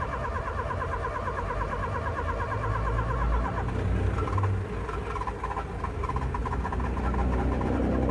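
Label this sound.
car starter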